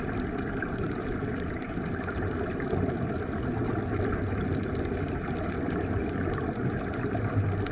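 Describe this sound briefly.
Underwater sound: a steady rushing noise full of small scattered clicks, from air bubbles streaming up from the divers' helmets.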